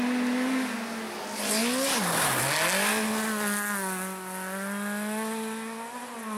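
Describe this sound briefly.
Volkswagen Golf Mk2 rally car's engine held at high revs as the car slides on a snowy gravel stage, cutting in after a brief silence.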